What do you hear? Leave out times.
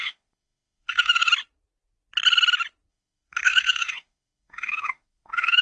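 Asian palm civet (musang pandan) calls, a looped hunting lure.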